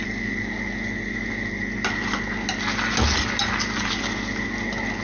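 Metal spoon and chopsticks clinking and scraping against a stainless steel pan while pieces of braised fish are lifted out of the braising liquid, with a few clicks about two seconds in and a louder cluster of scrapes just past the middle. A steady faint hum runs underneath.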